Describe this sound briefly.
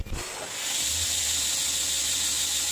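Bench drill press with a countersink bit cutting into the steel tang of a cleaver in a run of short, uneven surges.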